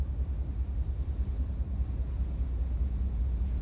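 Wind buffeting the microphone on the open deck of a ferry under way, over the steady low rumble of the ship.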